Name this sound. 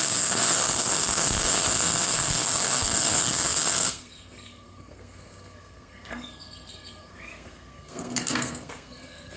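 MIG welder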